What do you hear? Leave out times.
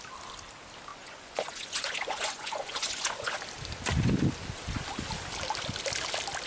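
Shallow muddy water splashing and streaming off a fine-mesh net trap as it is handled and lifted out.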